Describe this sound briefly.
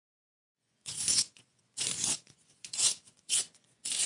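A pencil being sharpened in a pencil sharpener: five short scraping strokes as the blade shaves the wood, with brief gaps between the turns.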